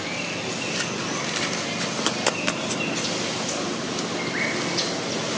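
Outdoor ambience, a steady hiss with a few faint high chirps, and about two and a half seconds in a quick run of four or five sharp crackles: dry leaves crunching as the macaques move over the leaf litter.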